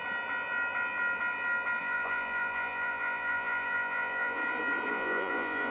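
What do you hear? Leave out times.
Railroad crossing warning bell ringing nonstop in a fast, even pulse, at a crossing that keeps malfunctioning, its gates going down and back up with the lights still flashing.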